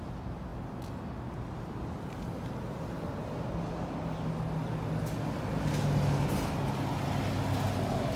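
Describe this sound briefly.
Yamaha SRX600's air-cooled single-cylinder four-stroke engine idling through a Yoshimura exhaust.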